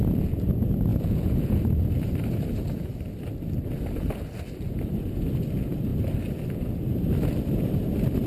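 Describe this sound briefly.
Wind rumbling over a helmet-mounted action camera's microphone on a downhill mountain bike descending fast, mixed with rattles and knocks from the bike and tyres over the rough dirt trail.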